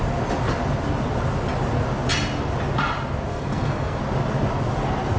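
Steady low mechanical hum at a tire-changer machine, with two short hissing scrapes a little past the middle as a tire is worked on the machine.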